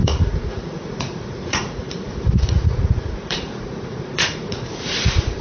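Scattered faint clicks and taps, with one low thump nearly two and a half seconds in, then a soft breath drawn in near the end.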